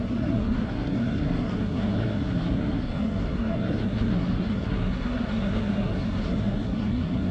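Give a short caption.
Honda motorcycle's parallel-twin engine running under way, with steady rushing noise from riding; the engine note holds steady.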